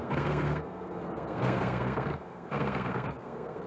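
Truck engine revving in four surges as the driver tries to pull the truck out of the mud it is stuck in.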